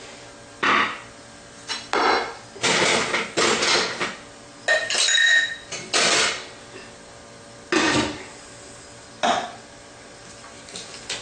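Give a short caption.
Metal cocktail shaker tin being handled and set up.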